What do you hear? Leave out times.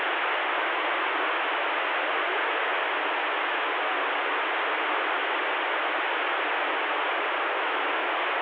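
Steady hiss of static from a Stryker CB radio's speaker with the squelch open on an empty channel between transmissions.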